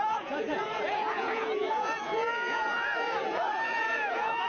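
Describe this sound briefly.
A crowd of many voices talking and calling out at once, a continuous dense chatter with no single voice standing out.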